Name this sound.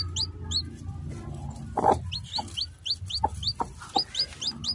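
chicks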